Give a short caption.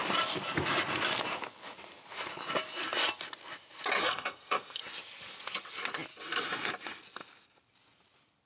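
Hand tools working on a driveshaft's M10 spline bolts: a spline bit on a long extension is tapped in and turned, giving scraping and rubbing with several sharp metal clicks and knocks.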